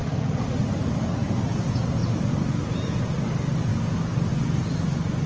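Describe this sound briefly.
Steady low background rumble with hiss.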